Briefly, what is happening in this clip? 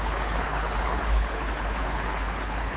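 Steady road traffic noise from cars on a multi-lane road: an even wash of tyre and engine noise with a deep low rumble underneath.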